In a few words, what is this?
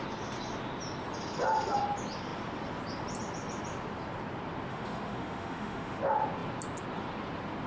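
dog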